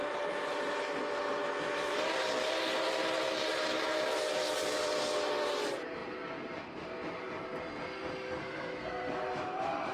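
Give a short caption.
Sound system of an O scale model steam locomotive.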